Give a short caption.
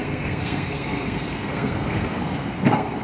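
Heavy earthmoving machinery running steadily at work.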